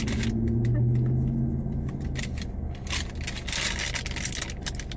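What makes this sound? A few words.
paper bag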